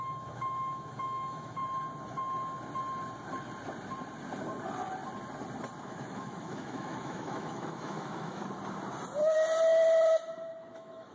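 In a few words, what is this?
steam whistle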